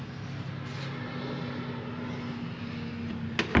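Steady low mechanical hum with a fixed tone throughout, then two sharp clicks near the end as a door or cabinet door in the fish house is handled.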